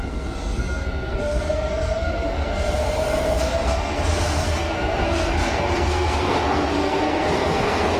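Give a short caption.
Kintetsu 5820-series electric train pulling away, its inverter motor whine rising in pitch over the rumble of the wheels.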